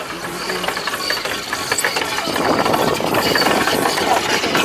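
A tour boat's engine running steadily with a dense clatter, growing louder about halfway through.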